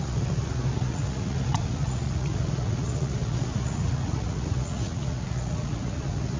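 Steady low rumble of outdoor background noise, with faint short high chirps now and then and a brief sharp click about one and a half seconds in.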